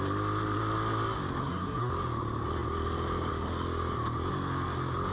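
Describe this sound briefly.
Dirt bike engine running as the bike is ridden along a trail, its pitch rising and falling with the throttle.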